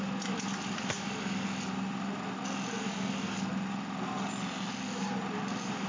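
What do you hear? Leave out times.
A small engine runs steadily with an even, low hum.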